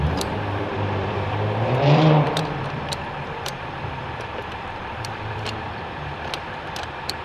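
Locking pliers clicking and scraping on a car battery's terminal nut as the clamp is worked loose: scattered sharp metallic clicks. Under them runs a steady low vehicle hum, with a vehicle passing close by, loudest about two and a half seconds in.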